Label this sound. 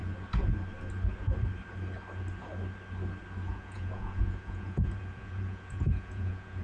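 hum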